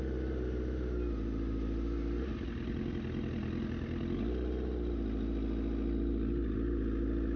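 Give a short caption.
Motorcycle engine and exhaust heard from the rider's seat at low town speed.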